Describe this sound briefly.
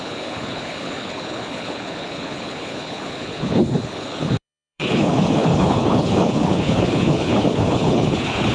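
Floodwater rushing through the open gates of the Dowleswaram Barrage on the Godavari: a steady roar of churning water.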